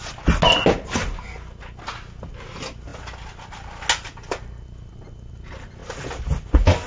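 Scattered knocks and clatters, with a loud cluster about half a second in, a single sharp knock near the middle and another cluster near the end.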